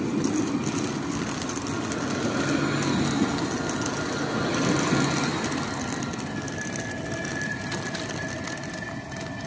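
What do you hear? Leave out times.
Lyon TCL T4 tram, a long Alstom Citadis set, pulling out of the stop and running past with a steady rumble on the rails.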